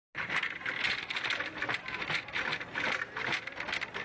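Shopping cart wheel clattering rapidly as the cart is pushed. The wheel is faulty, 'square shaped' by its sound. It starts after a brief moment of silence.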